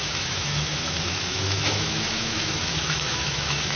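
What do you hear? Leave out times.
Onion-tomato masala frying in a non-stick pan as cauliflower florets are tipped in, a steady sizzle throughout.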